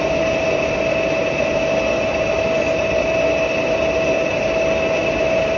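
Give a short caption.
Giana heavy-duty lathe running with its carriage traversing along the bed on longitudinal power feed: a steady mechanical drone with two constant whining tones.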